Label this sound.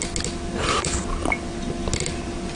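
clicks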